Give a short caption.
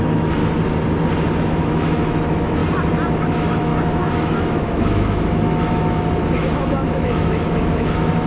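Hydraulic boat trailer's engine and hydraulics running steadily while hauling a sailing catamaran up the ramp out of the water: a continuous machine drone with a steady whine.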